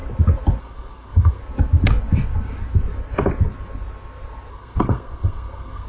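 Scattered clicks of a computer keyboard and mouse: a few last keystrokes at first, then single mouse clicks a second or two apart.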